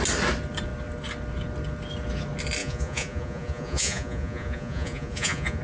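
A few faint, sharp metallic clicks as locking pliers (vise grips) clamp and handle small sheet-metal pieces of a hand-built exhaust pipe, the loudest click about two-thirds of the way through, over a faint steady hum.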